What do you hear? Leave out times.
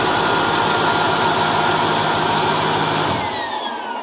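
Mercedes-Benz CL500's M113 5.0 V8 idling, freshly refilled with oil and run briefly to build oil pressure.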